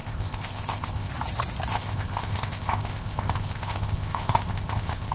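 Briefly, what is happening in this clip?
A pack of leashed dogs walking together on an asphalt street: a fast, irregular patter of light clicks from the moving pack, over a steady low rumble.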